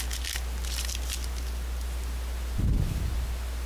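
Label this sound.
card pack wrapper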